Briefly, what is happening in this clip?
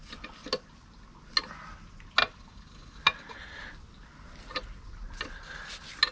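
Sharp clicks from a hand tool being worked on the lower leg of a Torqeedo electric outboard while a stainless steel guard is fitted.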